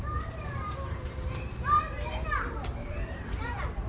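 Children's voices: short, high-pitched calls and shouts that bend up and down in pitch, the loudest about two seconds in, over a steady low rumble.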